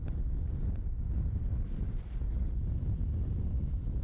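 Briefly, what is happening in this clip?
Steady low rumble of wind buffeting the microphone on a moving two-wheeler, mixed with the vehicle's running on the road.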